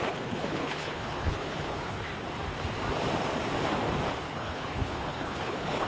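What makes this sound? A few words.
waves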